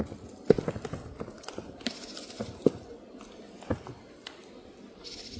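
Dry pine needles and dead leaves crackling and rustling, with scattered sharp clicks and twig snaps, the loudest about half a second in and again about two and a half seconds in. Twice a brief high trill sounds behind it.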